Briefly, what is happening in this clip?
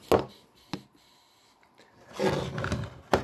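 An old Colt Double Eagle airsoft pistol being handled: irregular bunches of sharp plastic clicks and clacks from its mechanism, and knocks of the gun against a wooden desk.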